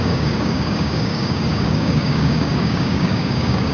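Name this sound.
insects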